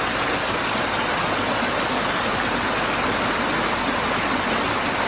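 Steady, even rushing of a nearby stream, unchanging in level.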